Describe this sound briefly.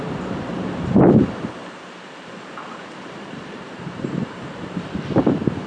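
Class 390 Pendolino electric multiple unit coming in slowly over the points, a steady low rumble with a faint hum.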